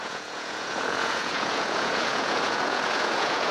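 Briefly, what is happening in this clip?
Trail motorcycle ridden along a gravel track, heard from a camera on the bike.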